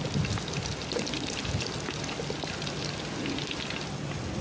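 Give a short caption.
Water boiling in a pot over a crackling wood fire, sizzling and popping with many small clicks, while sliced onions are scraped in from a plastic plate with a wooden spoon and stirred.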